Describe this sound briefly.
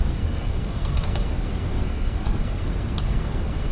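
Computer keyboard and mouse clicks while text is edited, coming singly and in quick runs of two or three, over a steady low background rumble.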